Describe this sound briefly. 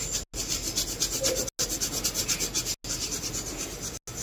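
Rapid scratchy strokes rubbing on paper, broken several times by abrupt brief gaps.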